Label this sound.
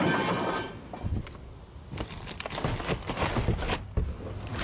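plastic bag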